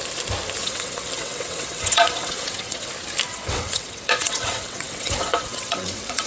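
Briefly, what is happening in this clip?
Food frying with a faint, steady sizzle.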